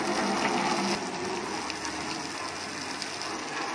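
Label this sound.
hose spray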